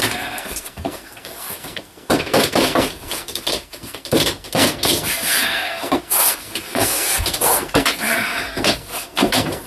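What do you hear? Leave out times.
Thin, flimsy plastic shower-stall wall panels being handled and pushed into their rails, with irregular knocks, clatters and rattles of the flexing plastic.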